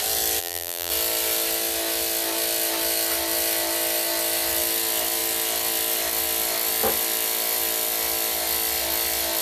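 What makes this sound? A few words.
hair clippers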